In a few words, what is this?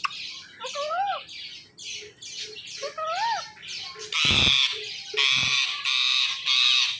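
parakeet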